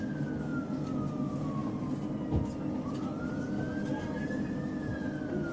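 An emergency vehicle's siren in a slow wail, the pitch falling, rising and falling again over a few seconds, heard from inside a bus over the steady hum of the bus's engine.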